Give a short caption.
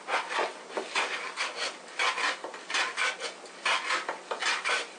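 Wood River bench plane pushed over a board in short, quick strokes, the blade just barely catching with a light "ch-ch" scrape on each pass because it is set very shallow.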